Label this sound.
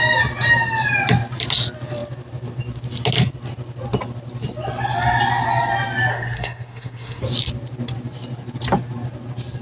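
rooster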